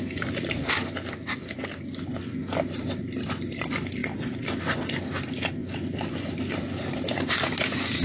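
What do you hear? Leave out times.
A dog eating from a plastic tub: irregular crunching and chewing, with sharp crackles and clicks coming in uneven bursts.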